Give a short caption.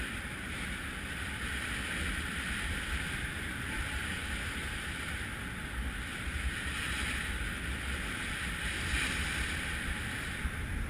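Skis hissing and scraping over snow on a fast downhill run, mixed with wind rushing over the camera microphone.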